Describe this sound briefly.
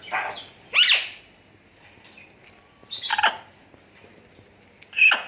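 Pet parrots calling: short squawks and whistles scattered throughout.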